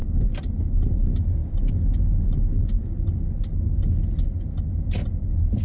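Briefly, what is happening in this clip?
Steady low road and engine rumble of a small car heard from inside the cabin while driving.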